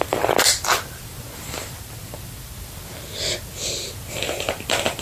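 Mostly near silence, with a few light clicks and clacks of plastic GraviTrax marble-run pieces being handled and fitted in the first second, and a couple of faint soft sounds near the end.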